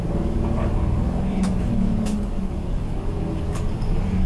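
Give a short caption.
Inside a Hokuriku Railway city bus under way.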